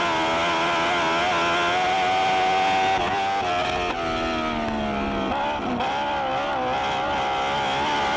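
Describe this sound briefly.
Dwarf race car's motorcycle engine at racing speed, heard from onboard the car.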